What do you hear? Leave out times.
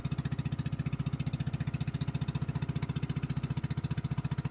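Small fishing boat's engine running steadily at constant speed, with a rapid, even firing beat.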